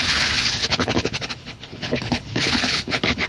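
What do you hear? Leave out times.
Wood being hand-sanded with coarse P80 sandpaper: rasping back-and-forth strokes.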